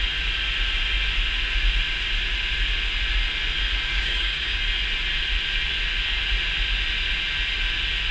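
Electric polisher motor running steadily: an even hiss with a low hum.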